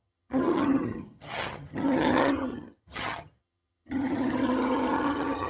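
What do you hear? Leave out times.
Large bovine (bull, buffalo or bison) giving a rapid series of about sixteen short, deep calls, ending with one longer call.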